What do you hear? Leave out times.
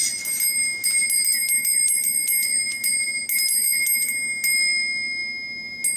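Door bells hung on spring rods, shaken by hand so the clapper rings them.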